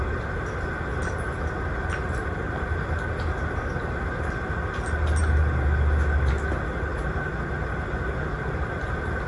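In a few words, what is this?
room tone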